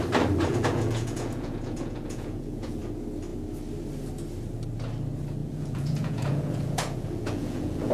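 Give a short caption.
Elevator car running in its shaft.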